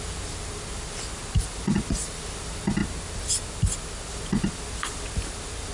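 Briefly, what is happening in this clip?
About a dozen faint, irregularly spaced clicks of a computer mouse being used to click through on-screen menus, over quiet room tone.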